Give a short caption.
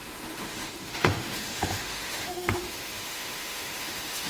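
Drumstick leaves sizzling as they are sautéed in an oiled frying pan.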